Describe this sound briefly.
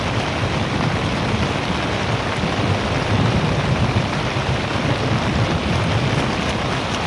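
Steady hiss of rain.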